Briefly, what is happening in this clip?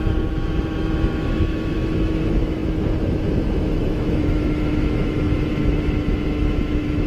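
2010 Yamaha TZR50 two-stroke single with a 70cc Airsal kit and Technigas exhaust, running at a steady cruising note that drifts slowly lower.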